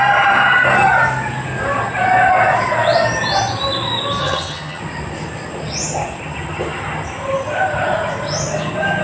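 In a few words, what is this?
rooster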